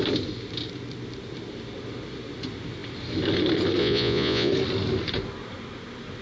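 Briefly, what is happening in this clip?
Handling noise on a clip-on microphone.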